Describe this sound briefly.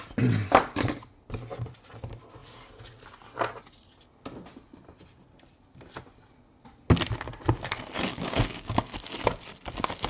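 Trading-card box and sealed card packs being handled: packaging crinkling and rustling with light thunks.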